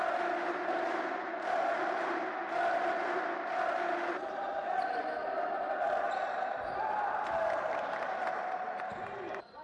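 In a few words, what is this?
crowd clapping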